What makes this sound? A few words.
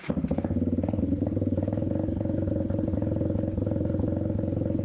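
dirt bike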